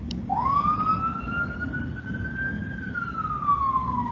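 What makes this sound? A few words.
siren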